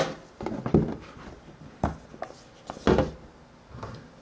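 Handling of a lidded trading-card box: a few sharp knocks and clacks as hands work the lid, the loudest about one second and three seconds in, with light rubbing between.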